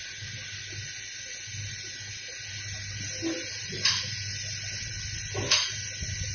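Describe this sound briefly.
Hot air rework gun blowing steadily, with a low hum underneath, while a VRM MOSFET is heated for removal.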